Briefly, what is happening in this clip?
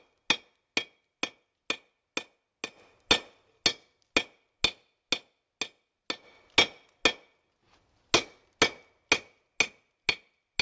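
Hand hammer striking a glowing-hot billet of 5160 spring steel and 1095 high-carbon steel on an anvil, forge-welding the layers together. A few light clinks come first.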